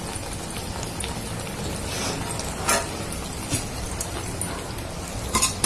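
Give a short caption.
Jalebis frying in hot oil in a kadhai, a steady soft sizzle.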